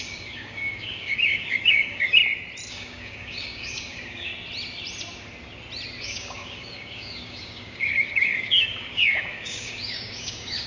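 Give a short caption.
A chorus of small birds chirping and twittering, many quick high calls overlapping.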